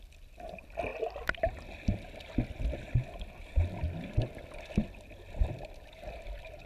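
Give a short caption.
Muffled underwater water movement and gurgling picked up by a submerged camera.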